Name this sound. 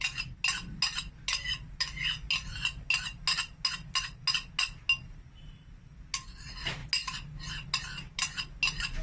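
spoon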